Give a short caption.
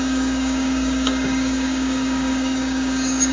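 DoALL automatic surface grinder running wet: a steady hum from the wheel spindle under the hiss of coolant, as the grinding wheel sparks out on a 1911 frame part, taking a tiny skim cut.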